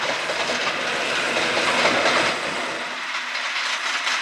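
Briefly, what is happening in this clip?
Class 50 diesel locomotive No. 50007.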